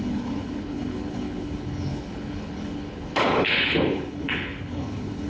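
A pool shot about three seconds in: a loud, sharp clack of pool balls striking, with a brief ringing tail. A lighter click follows about a second later. A steady low hum runs underneath.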